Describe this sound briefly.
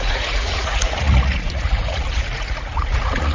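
Steady rush of flowing water.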